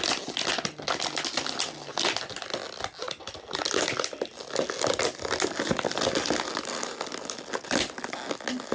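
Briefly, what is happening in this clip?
Clear plastic action-figure packaging crinkling and crackling as it is handled, in an irregular run of crackles with a few sharper, louder cracks.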